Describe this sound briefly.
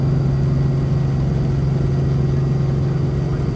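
Helicopter running: a loud, steady drone with a strong low hum that dips briefly a few times, and a thin steady high whine above it.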